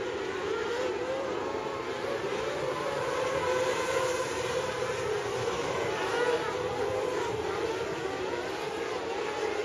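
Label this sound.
race cars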